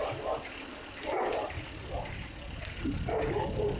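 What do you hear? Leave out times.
Low rumble of wind and movement on the microphone while travelling along an asphalt lane.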